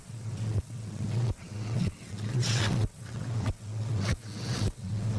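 A steady low hum with hiss, swelling and dropping in loudness about every half second to a second.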